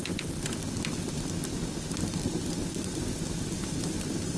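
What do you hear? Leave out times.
An open fire burning.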